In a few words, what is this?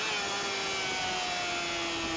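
motorcycle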